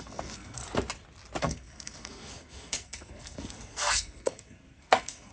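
Irregular clicks, taps and light metallic knocks of hand tools being handled on a car's engine, mixed with clothing rustle, and one louder scrape about three and a half seconds in.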